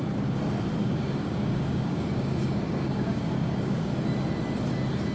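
Steady low mechanical hum with a faint hiss over it.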